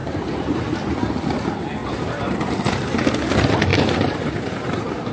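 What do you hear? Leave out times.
Busy street ambience.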